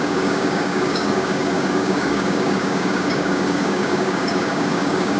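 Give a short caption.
Steady humming drone of a mechanical fan, with a couple of faint clinks of the steel door-knocker parts being fitted together by hand.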